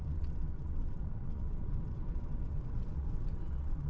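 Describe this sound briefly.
Car driving at road speed: a steady low rumble of engine and tyres on the road.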